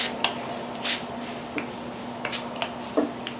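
A few short hissing spritzes from a hand-pumped Distress Oxide spray bottle, about a second apart, misting ink onto paper.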